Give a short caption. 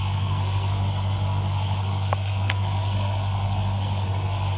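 Cessna 172's piston engine and propeller running steadily at low power, a loud constant drone as heard inside the cabin.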